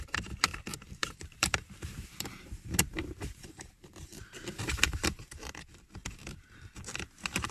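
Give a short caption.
Small plastic cabin-filter cover being handled and worked into its housing by hand: a long run of light plastic clicks, taps and scraping.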